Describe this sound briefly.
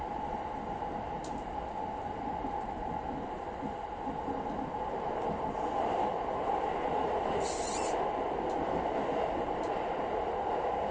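683 series electric limited express train running at speed, heard from inside the passenger car: steady running noise of wheels and train.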